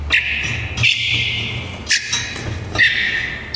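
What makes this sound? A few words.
blackbird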